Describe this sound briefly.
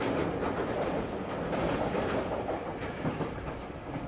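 Tobu 850-series electric train (motor car MoHa 854-1) running between stations, heard from aboard: steady rolling and motor noise with the wheels clicking over rail joints.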